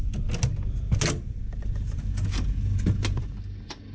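A quick, irregular run of sharp clicks and knocks over a steady low rumble, the rumble falling away near the end.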